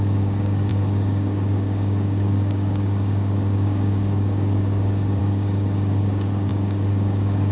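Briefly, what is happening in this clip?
A steady low hum with a few fainter overtones, unchanging throughout.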